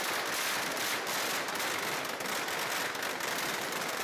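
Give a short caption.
Firecrackers packed inside a burning Dussehra Ravana effigy going off in a dense, continuous crackling barrage.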